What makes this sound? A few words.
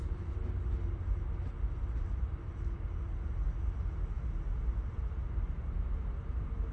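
room tone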